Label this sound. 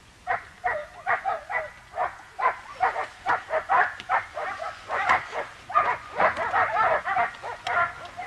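dog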